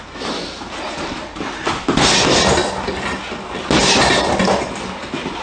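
Boxing-gloved punches landing on a heavy punching bag: a few lighter hits, then two hard ones about two and three and a half seconds in, each followed by a short rattle.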